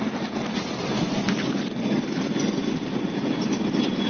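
Nissan UD heavy truck's turbocharged diesel engine running steadily as the truck drives slowly, heard from inside the cab, with a faint steady high whistle from the turbocharger.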